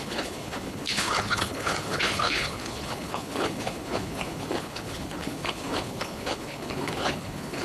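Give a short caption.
A person chewing food close to the microphone, with many irregular small crunches and clicks.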